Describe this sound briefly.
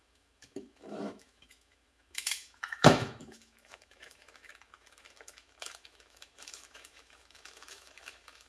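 Hands handling small carburetor parts on a workbench.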